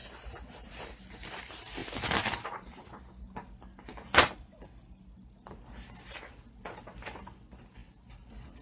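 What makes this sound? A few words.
paper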